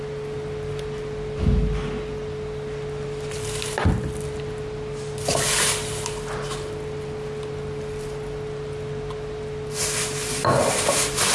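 Groceries being unpacked on a kitchen counter: clear plastic bags rustling and bottles and a can set down with sharp knocks, about four seconds in and again near the end, over a steady hum.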